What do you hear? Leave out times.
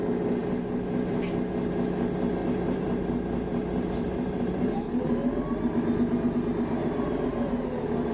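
Cabin sound of a Mercedes-Benz Citaro G articulated bus under way: its OM 457 hLA straight-six diesel runs, and whines from the drivetrain fall and rise in pitch.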